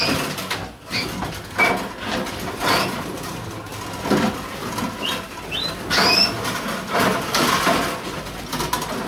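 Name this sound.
canary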